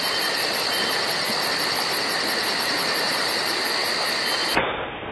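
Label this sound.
insects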